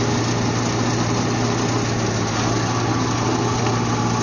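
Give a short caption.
Four-cylinder Deutz-Fahr Agrolux 80 tractor engine running under PTO load, driving a Maschio Terminator 180 flail shredder, with a steady low drone.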